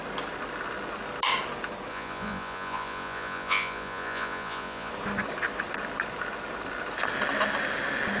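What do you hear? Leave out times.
Scattered small clicks and taps with brief soft rustling, from a plastic baby spoon, bowl and bib being handled during spoon-feeding.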